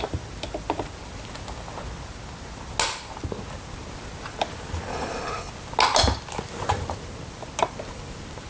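Needle-nose pliers clicking and scraping against a broken muffler screw stub in a chainsaw cylinder, slipping off without getting a bite. Scattered small metal clicks, with two sharp louder clicks, one about three seconds in and one about six seconds in.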